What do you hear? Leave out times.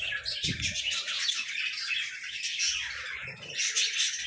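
A flock of budgerigars chattering and chirping all together in a dense, continuous warble, with occasional soft low thumps among it.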